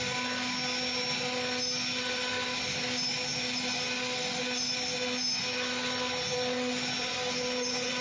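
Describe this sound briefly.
CNC router spindle running steadily as it carves a wooden relief panel: an unbroken machine whine made of several steady tones, with a faint cutting hiss beneath.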